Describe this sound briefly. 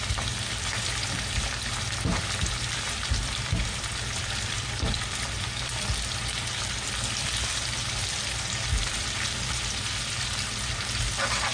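Bacon and sliced onions frying in a skillet with a steady sizzling hiss.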